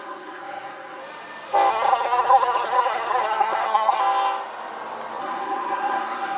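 BNSF diesel locomotive's air horn sounding one long blast of about three seconds, a steady chord of several notes that starts about one and a half seconds in and cuts off sharply. Around it, the rumble of the approaching locomotives grows louder as they pass.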